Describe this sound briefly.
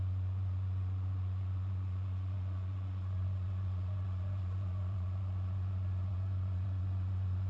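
Heavy machinery diesel engine running steadily: a deep, even drone with slight swells and dips in load.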